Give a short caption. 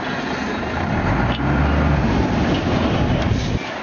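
12-wheel dump truck's diesel engine running while the raised tipper bed dumps a load of dirt.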